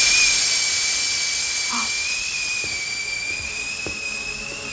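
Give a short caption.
Stovetop pressure cooker whistling as steam escapes through its valve: one steady high whistle over a hiss of steam, slowly fading.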